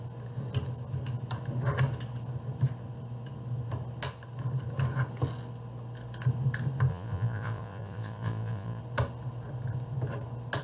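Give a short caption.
Irregular small plastic clicks and taps as colored tiles are pressed onto a kit-built Rubik's cube and the cube is handled, over a steady low hum.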